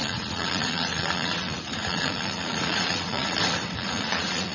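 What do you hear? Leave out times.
An engine idling steadily, a continuous low rumble without revving.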